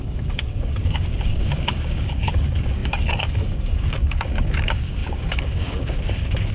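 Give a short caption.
Passenger train running: a steady low rumble of the wheels on the rails heard from inside the carriage.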